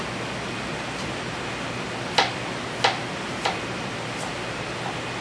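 Steady rushing kitchen background noise, with a few sharp clacks of kitchen items being handled. The loudest clack comes a little under two and a half seconds in, with another about half a second later.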